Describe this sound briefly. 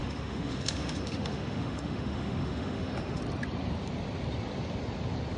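Steady rush of the South Platte River, running a little high on spring flows.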